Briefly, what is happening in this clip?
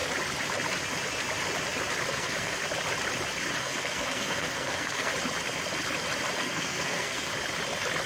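Shallow rocky stream, water spilling over stones into a small pool: a steady babbling, trickling rush that does not change.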